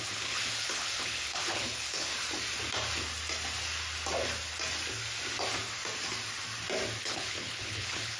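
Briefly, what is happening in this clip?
Brinjals frying with onion-tomato masala in sesame oil in an aluminium kadai, a steady sizzle.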